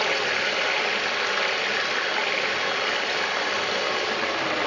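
Electric hand mixer running steadily, its twin beaters whisking raw eggs in a glass bowl.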